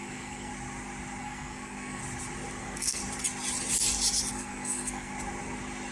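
Stiff old paper rustling and crackling as a page of an instruction booklet is handled and turned, a short burst about halfway through, over a steady low room hum.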